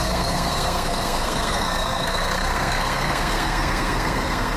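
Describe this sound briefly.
Scania 113 straight-six diesel engine of a CMA Flecha Azul coach running as the bus moves at low speed, a steady engine drone with a high whine on top.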